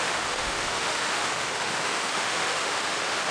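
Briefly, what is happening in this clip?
Steady rain falling on a tarp overhead: a dense, even hiss with the odd louder single drop.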